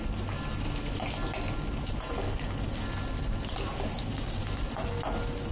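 Besan-battered boiled eggs deep-frying in hot mustard oil in a kadai: a steady sizzle broken by sharp pops and crackles every second or so.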